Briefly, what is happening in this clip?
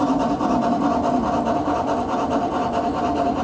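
Bachmann G-scale Climax model locomotive running along the track, its Soundtraxx Tsunami sound decoder playing a fast, steady rasping steam chuff through the locomotive's small speaker. The sound swells a little now and then.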